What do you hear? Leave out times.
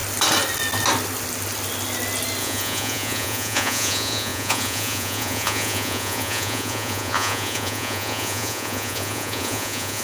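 Beaten eggs frying over onion-tomato masala in a non-stick pan, with a steady sizzle while a spatula spreads and turns them. A few sharp knocks of utensils on the pan.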